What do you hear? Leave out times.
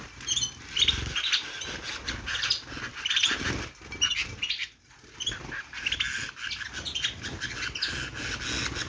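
A flock of canaries chirping and fluttering their wings as they crowd onto a plate to feed on pumpkin.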